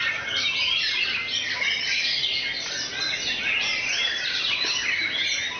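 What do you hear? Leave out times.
Caged white-rumped shamas (murai batu) singing at once: a dense, unbroken stream of quick whistles, chirps and trills.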